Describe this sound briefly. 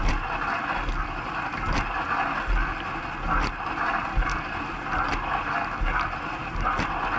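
Dishwasher wash cycle heard from inside the tub: jets of water from the spray arm hitting the dishes and the camera, a dense hiss with many sharp ticks.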